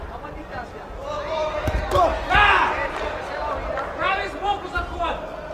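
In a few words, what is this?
shouting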